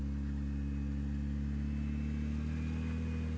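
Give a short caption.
Jeep Wrangler Rubicon's engine running at low, steady revs as it crawls up steep slickrock.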